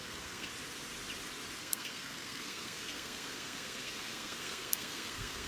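Steady outdoor hiss with faint, short bird chirps every second or so, and two sharp clicks, about one and a half and four and a half seconds in.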